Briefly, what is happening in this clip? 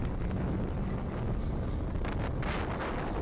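Loud, steady wind rushing over the microphone of a moving motorcycle, with the bike's engine running underneath.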